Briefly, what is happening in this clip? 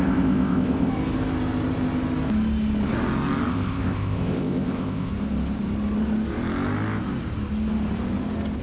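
ATV engine running loud on the trail, its pitch rising and falling again and again as it revs up and eases off.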